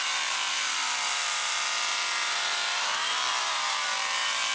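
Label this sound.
rotary polisher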